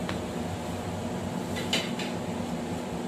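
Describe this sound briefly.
A few light clicks and knocks of a spatula on a wooden cutting board.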